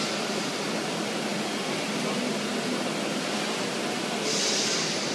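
PADE CNC machining centre running as its spindle head moves around the workpiece: a steady mechanical hum and hiss, with a brief high hiss just after the start and a longer one about four and a half seconds in.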